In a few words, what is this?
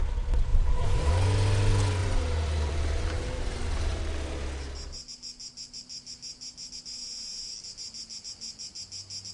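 car engine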